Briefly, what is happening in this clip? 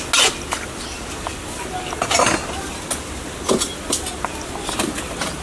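Metal spatula scraping and clanking against a large metal wok while stir-frying amaranth and squid, with a faint sizzle underneath.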